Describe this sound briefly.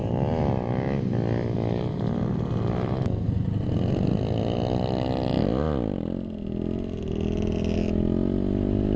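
Kawasaki KLX/D-Tracker single-cylinder four-stroke motorcycle engine revved up and down repeatedly, its pitch rising and falling in sweeps while riding wheelies.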